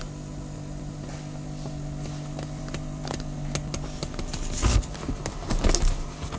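Electric power seat motor in a 2003 Chevy Tahoe running steadily as the memory seat travels, a low even hum that stops just before the end. A few knocks and rustles of handling come near the end.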